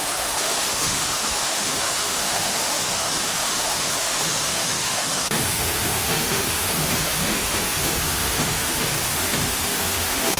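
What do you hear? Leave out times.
Sharp knocks in three short runs over a steady rushing hiss.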